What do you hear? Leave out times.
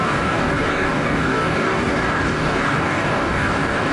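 Steady cockpit noise of a Cessna Citation M2 jet in flight: engine and airflow noise with steady high tones.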